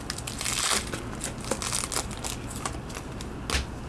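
Trading card pack's wrapper crinkling quietly as it is handled and torn open, with a brief louder rustle about a second in and a sharp click near the end.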